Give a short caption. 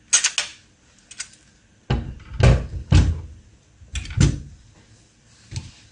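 Knocks and clicks of a Winchester 1886 lever-action rifle's steel action being handled and turned over in a wooden cradle. There are several separate clacks.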